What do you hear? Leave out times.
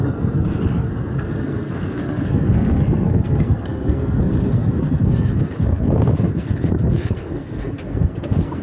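Column of military vehicles driving past, a loud continuous rumble with scattered sharp knocks.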